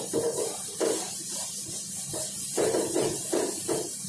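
Whiteboard duster wiped back and forth over the board, a faint rubbing hiss in short repeated strokes, about two or three a second.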